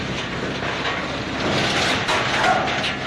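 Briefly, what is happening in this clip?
Tub-type tree root grinder running with a steady machine hum, wood cracking and crunching as roots and stumps are ground into chips.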